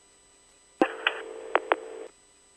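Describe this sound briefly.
Police two-way radio keyed with no voice.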